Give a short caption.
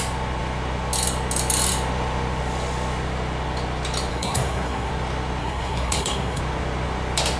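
Hand wrenches clinking on the chain adjuster nuts at the swingarm end of a Honda Grom as the 10 mm lock nut and 12 mm adjuster nut are loosened: scattered metal clicks and clinks.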